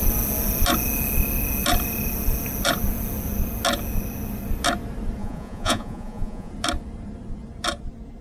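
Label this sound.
clock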